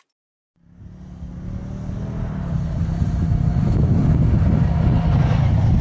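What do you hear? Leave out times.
Clicks and metallic knocks of a wheel being fitted and a bottle jack being worked.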